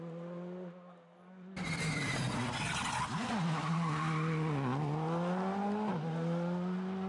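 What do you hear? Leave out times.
Skoda Fabia R5 rally car's turbocharged four-cylinder engine revving hard as the car passes on a tarmac stage. The pitch climbs, drops sharply on gear changes and braking, and climbs again. Several separate passes are cut together.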